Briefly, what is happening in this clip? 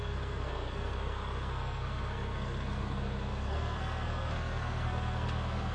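Kubota M5660SU tractor's diesel engine running steadily.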